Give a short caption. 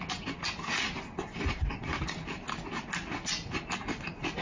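Close-miked eating sounds.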